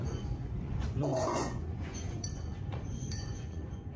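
Stainless steel dog bowl set down on a tiled floor: a clatter about a second in, then a thin metallic ringing that lingers.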